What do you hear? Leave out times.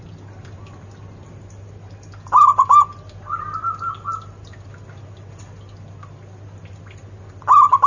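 Zebra dove (perkutut) cooing in repeated phrases of rapid staccato notes, about ten phrases with pauses between them.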